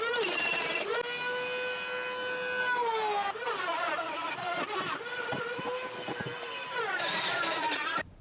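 Cordless drill boring holes in walnut, its motor whine rising and falling in pitch as the trigger and load change. The drilling cuts off suddenly near the end.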